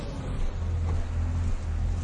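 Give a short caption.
Steady low rumble of a heavy truck's engine running.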